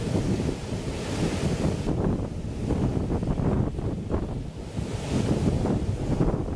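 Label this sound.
wind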